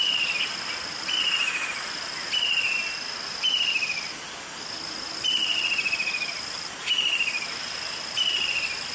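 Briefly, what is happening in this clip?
Insects calling in chorus.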